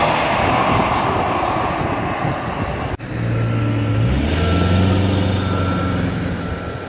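Traffic noise from a passing vehicle fades away. Then, after a sudden cut, a vehicle's reversing alarm beeps about once a second, with a heavy engine running under it for a few seconds.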